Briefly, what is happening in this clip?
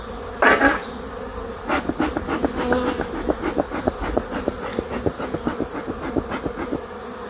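Honeybees buzzing at an open hive.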